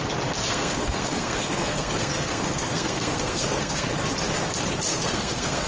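Steady rain falling: an even hiss, dotted with many scattered sharp ticks of individual drops.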